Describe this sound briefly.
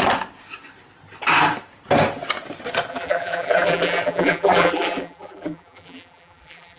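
Cardboard box of 2016-17 Panini Spectra basketball cards being handled and opened.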